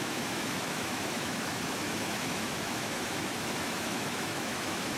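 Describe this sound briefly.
Debris flow of muddy water and sediment rushing down its channel: a steady, loud rushing noise with no separate knocks standing out.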